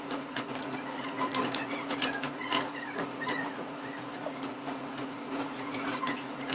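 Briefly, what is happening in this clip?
Plastic Y-peeler scraping the skin off a ripe mango in short strokes: a run of small, irregular clicks and scrapes over a steady low hum.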